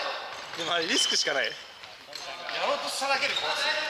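Futsal being played on a wooden gym floor: the ball kicked and bouncing, sneakers squeaking, and players calling out in short bursts, with a lull about two seconds in.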